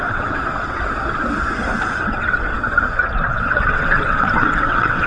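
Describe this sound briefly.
Underwater sound heard through a camera's waterproof housing: a steady muffled hiss with a constant mid-pitched band.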